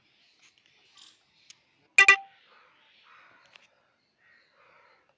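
A vehicle horn beeps twice in quick succession, short and loud, about two seconds in. Faint clicks and small rustles fill the rest.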